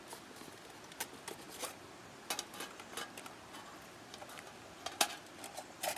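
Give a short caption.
Camp cookware handled: a wire rack and a metal mess tin clicking and clinking, some strikes ringing briefly.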